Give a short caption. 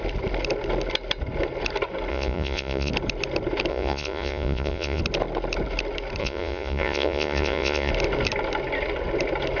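Bicycle riding along a road, heard from a camera mounted on the bike: steady tyre and wind noise with constant small clicks and rattles from the metal rack and mount over bumps.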